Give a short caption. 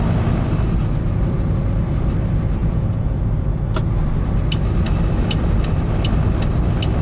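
Semi-truck cruising on the highway, heard from inside the cab: a steady low engine and road drone.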